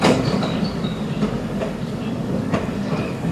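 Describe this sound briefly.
Electric railcar of the Rittner Railway running away along the track, its wheels giving a few sharp clacks over rail joints.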